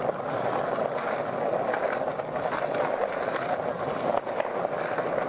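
Skateboard wheels rolling over street asphalt: a continuous gritty rolling noise, with a brief dip in level just past the middle.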